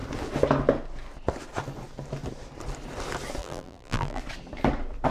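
Long cardboard boxes being pulled out of a fabric carrying bag and handled: a series of knocks and scrapes, with rustling in the middle.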